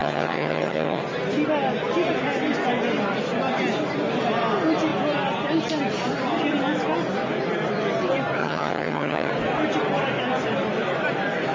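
Many people talking at once: steady, overlapping conversation chatter with no single voice standing out.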